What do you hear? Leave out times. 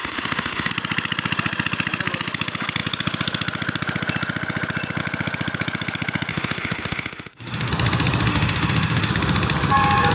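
Small stationary engine driving a portable water pump, running steadily at constant speed, with water gushing from the pump's discharge pipe.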